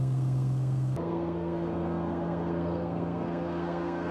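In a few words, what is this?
airplane engine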